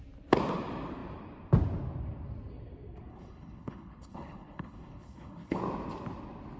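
Tennis serve in a large indoor hall: the racket strikes the ball with a sharp crack under half a second in, followed about a second later by a heavier thud as the ball lands, each trailing a long echoing ring. A few light ball-bounce taps follow, then another loud ringing hit near the end.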